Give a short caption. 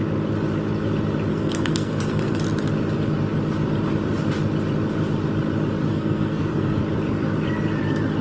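Aquarium filter pump running: a steady motor hum under continuous trickling, pouring water.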